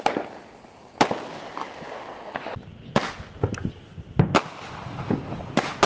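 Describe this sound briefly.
Consumer multi-shot fireworks cakes firing shot after shot.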